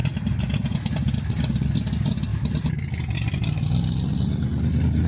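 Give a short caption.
A car engine running loudly.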